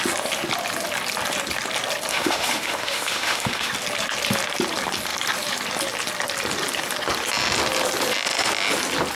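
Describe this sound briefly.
Puppies eating soft food from shallow metal pans: a steady wet crackle of lapping and smacking, with small clicks against the metal.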